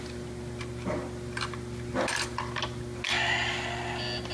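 Plastic toy police car clicking and knocking as a baby pushes and handles it on the rug. The clicks are irregular: a cluster about two seconds in and the sharpest knock about three seconds in.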